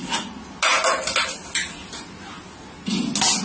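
A few sharp knocks and clinks of hard objects on a shelf: a cluster of them about half a second in and two louder ones near the end.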